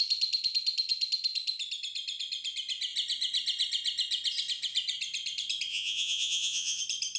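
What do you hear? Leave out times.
A lovebird's ngekek.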